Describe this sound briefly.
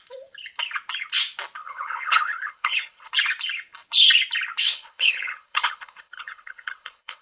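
Budgerigars chattering.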